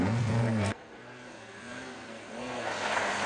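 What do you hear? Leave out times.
Rally car engines at full throttle: a Skoda hatchback revving up and down as it takes a corner.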